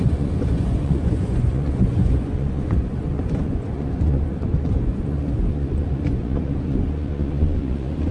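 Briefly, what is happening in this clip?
Car wash running: water spraying and drumming over a steady low rumble.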